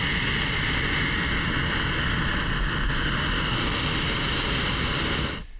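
Hot air balloon's propane burner firing in one long blast, a loud steady rushing hiss that cuts off suddenly a little over a second before the end.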